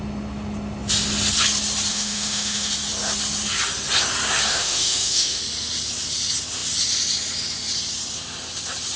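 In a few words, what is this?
compressed air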